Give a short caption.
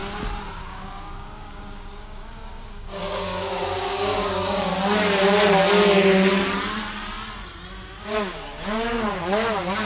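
Multirotor drone in flight.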